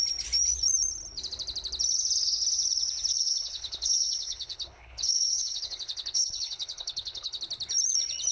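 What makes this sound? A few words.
songbird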